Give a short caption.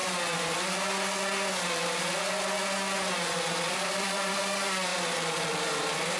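Four O.S. 46 LA two-stroke glow model-aircraft engines running together, being run in.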